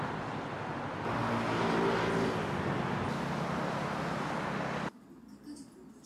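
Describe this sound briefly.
City street traffic.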